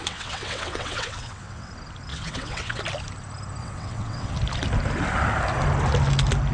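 Shallow creek water splashing and sloshing, with scattered knocks, growing louder over the last few seconds: a hooked trout being fought in on a tenkara rod.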